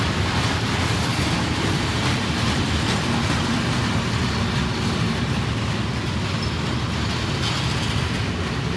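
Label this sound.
freight train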